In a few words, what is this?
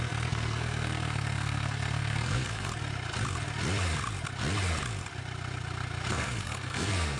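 motorcycle exhaust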